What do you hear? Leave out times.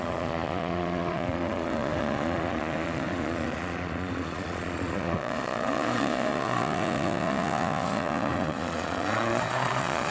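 Paramotor engines and propellers running as powered paragliders fly low past, the engine pitch rising and falling several times as they pass close by.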